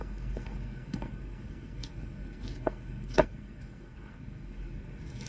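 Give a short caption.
Large cleaver slicing the rind off a whole pineapple: a run of sharp, irregular cutting strokes.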